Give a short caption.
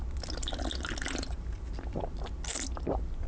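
Close-miked gulping and swallowing as root beer is drunk from a glass, a series of short separate swallows.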